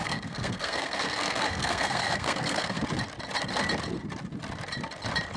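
Glass bottles rattling and clinking in a plastic crate on a bicycle's rear rack as the bike rolls over cobblestones, a dense run of clattering.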